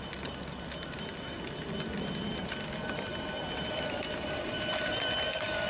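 Power Wheels Batmobile ride-on toy car driving on concrete: its electric drive motor and gearbox whine steadily as the plastic wheels roll, growing louder as it approaches, with a few clicks along the way.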